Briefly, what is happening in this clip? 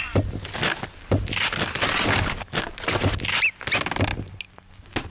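A beatbox-style rhythm cut together from everyday sounds.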